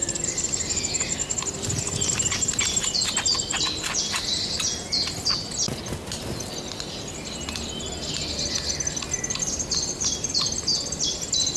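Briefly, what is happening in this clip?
High-pitched bird chirps in quick runs, stronger in several stretches, over a steady high insect buzz.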